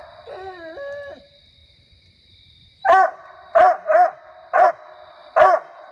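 A hound barking treed at a raccoon: a short wavering howl-like cry about half a second in, a lull, then five sharp barks in quick succession from about three seconds in. The bark tells the hunters that the coon is up the tree.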